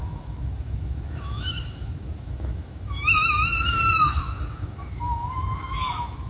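A series of drawn-out, wavering animal calls, each lasting up to about a second, the loudest about three seconds in, over a low steady rumble. The uploader takes them for birds calling in their mating season.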